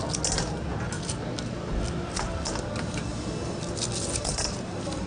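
Kitchen scissors snipping through crispy fried chicken held in metal tongs, with small clicks as the cut pieces drop into a stainless steel bowl. The snips come in several quick clusters: at the start, around the middle and again about four seconds in.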